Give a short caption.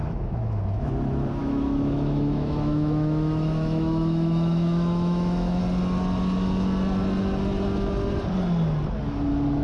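Race car engine heard from inside the cockpit, running hard on track.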